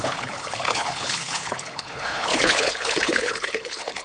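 Muddy water splashing and trickling as soil is washed by hand in pans to sift it for gold, with a run of louder splashes about two and a half seconds in.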